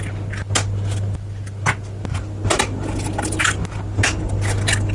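Eggs being cracked into a glass bowl: a handful of faint, sharp clicks of eggshell tapping and breaking, spaced out a second or so apart, over a faint low hum.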